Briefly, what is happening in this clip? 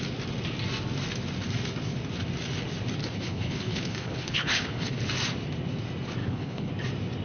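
Paper shop rag crinkling and rubbing as it is poked into the table saw's blade-elevation shaft bore with a thin metal tool.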